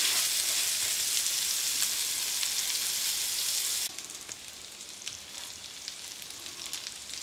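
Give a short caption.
Potato-coated cheese sandwiches sizzling in a margarine-greased ridged grill pan, with scrapes and knocks of a metal spatula against the pan as they are turned.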